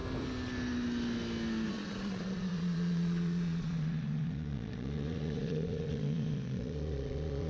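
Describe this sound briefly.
Honda sport bike engine heard from on board at speed, its note falling and rising in long sweeps as the rider backs off and opens the throttle through the corners, with a rush of wind over it.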